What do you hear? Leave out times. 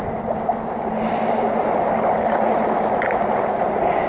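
River water swirling and lapping around a wading angler's legs, with small splashes now and then as he shifts his stance.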